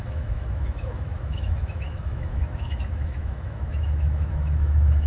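Steady low wind rumble on the microphone, with faint, scattered short bird chirps over it.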